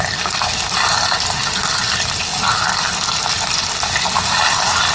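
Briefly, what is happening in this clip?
Beef short ribs searing in olive oil in an enameled cast-iron Dutch oven.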